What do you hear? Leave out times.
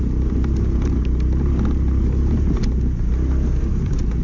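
Aprilia Storm scooter's engine running steadily under way, with wind rumbling on the microphone and scattered clicks and rattles as it rides over a rough, muddy dirt track.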